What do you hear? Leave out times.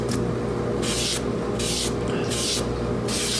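Fingertips rubbing black pastel powder across a paper building print mounted on card, weathering it.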